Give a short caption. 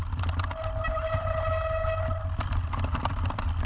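Mountain bike rolling down a rocky trail, heard from a camera on the bike: a loud, steady rumble of wind and tyre noise over stones.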